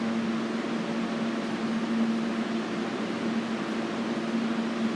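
Steady mechanical hum with a constant low droning tone over an even hiss, unchanging throughout.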